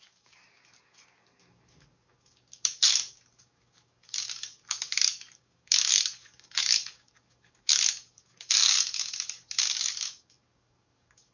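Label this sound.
wooden model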